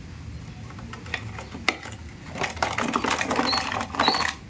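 Rapid scratchy clattering of a small white cardboard bird box being handled and its flaps folded shut. The clattering starts a little over a second in and is busiest in the second half.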